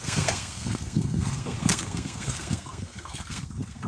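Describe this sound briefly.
Wind buffeting the microphone in uneven low gusts, with open sea washing around a small outrigger boat.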